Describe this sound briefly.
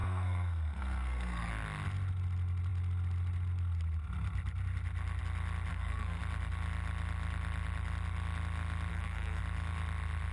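Desert Aircraft DA-150 twin-cylinder two-stroke petrol engine of a large-scale RC aerobatic plane, heard close up from on board. It runs loudly.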